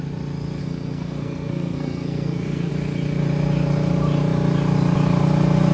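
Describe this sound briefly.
A motor vehicle's engine passing by.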